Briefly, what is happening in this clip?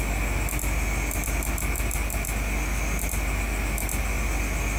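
Computer mouse clicking in irregular runs of quick clicks, each click placing a point on an outline being traced in an image editor, over a steady electrical hum and a faint high whine.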